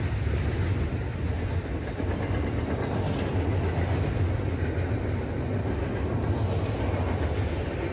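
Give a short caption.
Freight train cars rolling past on the track, a steady loud rumble of steel wheels on rail.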